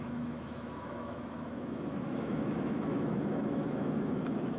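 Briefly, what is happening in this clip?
Steady outdoor insect chorus, a high, finely pulsing trill.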